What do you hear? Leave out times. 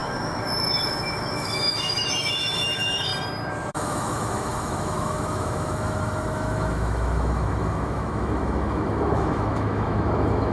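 Metra commuter train's bilevel gallery cars rolling past with a steady rumble of wheels on rail.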